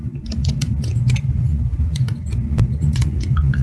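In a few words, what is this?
computer mouse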